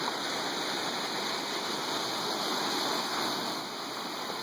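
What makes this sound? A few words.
ocean waves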